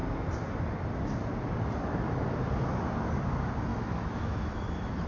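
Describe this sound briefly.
Steady rushing of wind buffeting the phone's microphone as the open chairlift glides along.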